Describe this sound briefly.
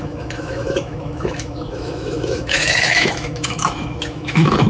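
A person eating baby back ribs close to the microphone.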